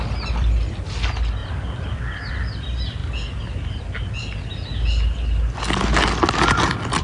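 Small birds chirping, many short high calls scattered throughout, over a low rumble, with rustling in the last couple of seconds.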